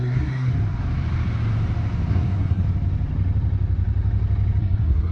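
Royal Enfield Continental GT 650's parallel-twin engine running as the bike is ridden at low speed, heard from the rider's seat. The revs rise briefly at the start, then the engine settles into an even low beat.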